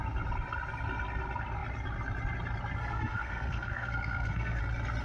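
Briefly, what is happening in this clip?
Motorboat engines running steadily, with a low rumble underneath.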